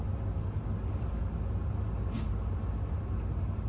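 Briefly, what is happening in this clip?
Scania N230UD OmniCity bus's diesel engine and drivetrain running steadily on the move, heard from inside the bus as a deep drone with road noise.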